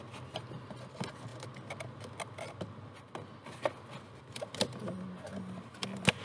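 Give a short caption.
Scattered small clicks and creaks of plastic dashboard trim around a Chevrolet's instrument cluster being pulled and worked loose by hand, over a steady low buzzing hum.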